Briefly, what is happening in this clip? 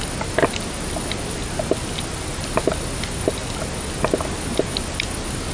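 Underwater soundscape over a seagrass bed.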